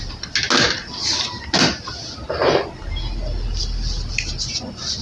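Two sharp knocks of a long knife blade on a granite worktop as it cuts through a slab of dough, followed by soft rubbing and faint ticks as flour is spread across the stone by hand.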